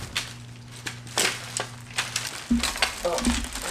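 A bundle of fishing rods in clear plastic sleeves being handled: the plastic crinkles and rustles and the rods clack together, with a sharp knock right at the start and some low bumps near the end.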